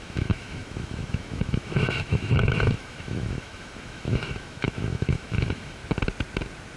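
Close handling noise from a spinning rod and reel: rumbling knocks and rustles, loudest about one and a half to two and a half seconds in, then scattered clicks as the reel is worked.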